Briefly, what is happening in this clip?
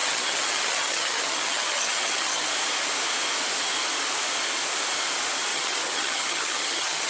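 Steady, even rush of a waterfall's falling water, unbroken and without changes in level.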